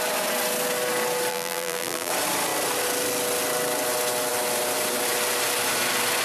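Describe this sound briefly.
Eurocopter EC135 twin-turbine helicopter climbing away overhead: a steady turbine whine over the rush of the rotors.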